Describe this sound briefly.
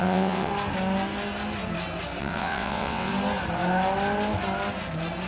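Car engine revving hard while drifting.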